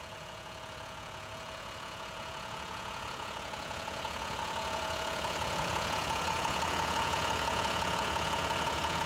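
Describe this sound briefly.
Diesel engine of an International DuraStar grapple truck idling steadily.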